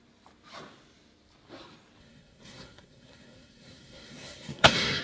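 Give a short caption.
Bare feet shuffling and bouncing on a foam mat.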